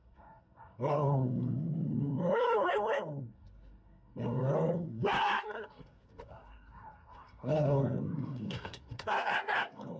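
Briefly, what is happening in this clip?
Dog growling in long low rumbles, each broken off by a few sharp barks, about three rounds in a row: a warning at someone at its crate door.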